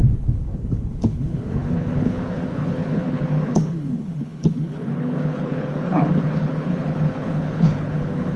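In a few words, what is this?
starter motor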